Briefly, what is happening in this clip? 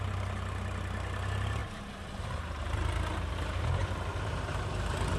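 Diesel engines of a JCB 3DX backhoe loader and farm tractors running: a steady, loud low drone.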